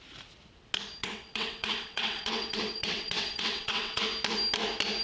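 Claw hammer striking a ball bearing to drive it into the end of a metal pipe. A steady run of sharp metallic strikes, about three a second, starts about a second in, with the metal ringing between blows.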